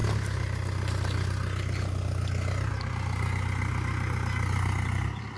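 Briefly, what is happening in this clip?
Mahindra Arjun 555 DI tractor's diesel engine running steadily as it pulls a cultivator through the field.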